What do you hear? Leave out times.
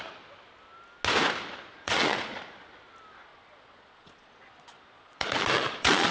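Shotguns firing at driven birds: a string of single shots, some louder and closer, some farther off, each leaving a fading echo.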